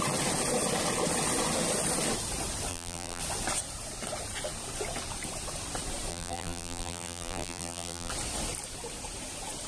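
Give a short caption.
Shallow rocky stream running and trickling over stones, a steady rush of water.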